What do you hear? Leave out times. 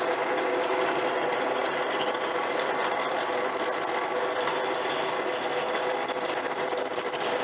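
Benchtop drill press switched on and running, its twist bit boring a pilot hole into a wooden block.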